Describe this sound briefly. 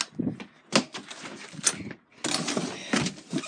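A storm door being handled.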